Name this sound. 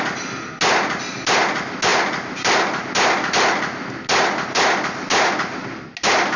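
pistol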